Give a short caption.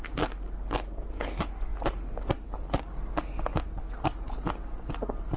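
A person biting and crunching frozen food, a frost-coated blue ball.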